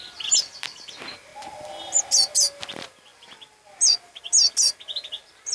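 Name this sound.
goldfinch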